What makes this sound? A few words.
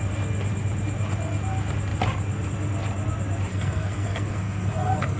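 kitten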